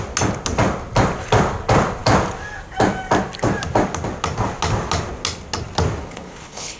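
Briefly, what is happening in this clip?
Hammer blows at the roof edge, in quick runs of sharp strikes with a couple of pauses, nailing insulation foam and roofing sheet down onto the wooden roof framing.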